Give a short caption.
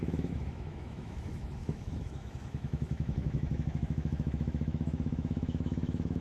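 Large diesel lorry engine running as the truck manoeuvres.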